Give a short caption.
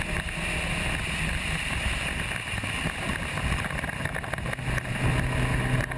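Spec Racer Ford's four-cylinder engine running hard on track, its pitch climbing again and again and dropping back as the car accelerates up through the gears, with steady wind rush.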